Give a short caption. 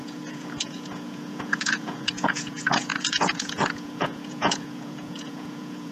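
Newspaper crinkling and rustling as it is handled.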